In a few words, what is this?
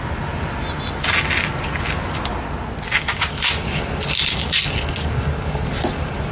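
spoon scraping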